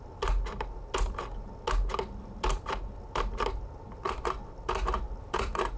Sound effects > Objects / House appliances
GAMEMisc-Blue Snowball Microphone Desktop Pinball, Flipper Movements Nicholas Judy TDC
Desktop pinball flipper movements.